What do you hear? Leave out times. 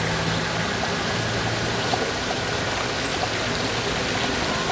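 Outdoor ambience.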